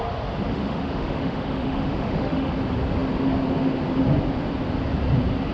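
Steady low drone of traffic on the highway bridge overhead, under a rumble of wind on the microphone.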